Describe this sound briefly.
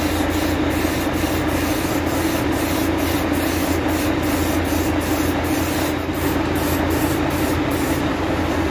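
Aerosol spray paint can hissing in many short bursts, over a steady low hum.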